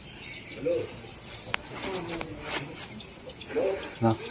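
Steady high-pitched drone of insects such as crickets, with a few faint, distant human voices.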